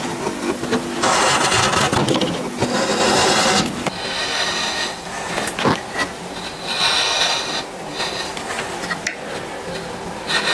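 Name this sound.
chisel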